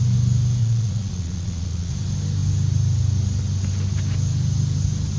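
Steady low machine hum with a constant high, thin insect-like drone above it, and a few faint ticks near the end.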